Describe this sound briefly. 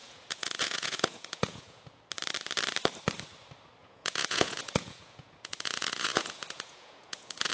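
Aerial fireworks going off.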